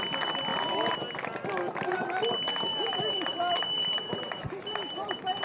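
Voices of spectators and marshals at a running-race finish line, mixed with runners' footsteps and short sharp ticks, while a high steady tone sounds on and off.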